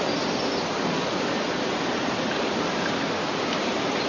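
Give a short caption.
Steady, even outdoor background hiss with no distinct sounds in it.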